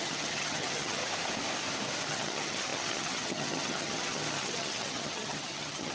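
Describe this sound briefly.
Landslide debris flow of mud and water pouring down a forested hillside.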